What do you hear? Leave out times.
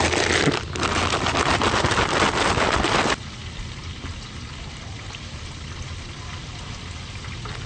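Frog legs being shaken in a plastic zip-top bag of seasoned batter mix.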